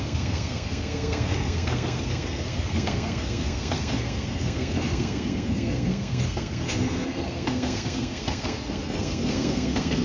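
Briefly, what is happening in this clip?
A diesel locomotive hauling a catenary maintenance train past.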